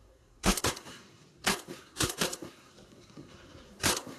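Shotgun blasts: about six shots, a quick pair within the first second, a single and another quick pair over the next two seconds, and a last shot near the end.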